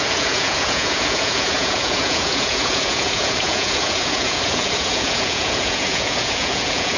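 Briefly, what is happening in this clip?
Small waterfall spilling down a rock face into a pool.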